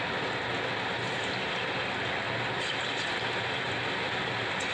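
Batter-dipped banana flower florets sizzling steadily as they deep-fry in hot oil in a stainless steel pan.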